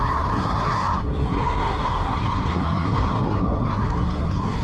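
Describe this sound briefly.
Wind buffeting an action camera's microphone during a ski run down a groomed piste, mixed with the steady hiss and scrape of skis on hard snow.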